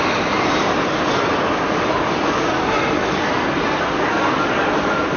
Hamburg main station - listening to the trollley cases and passers-by. [I used Tascam DR-07 for recording]
18 June 2010, 18:00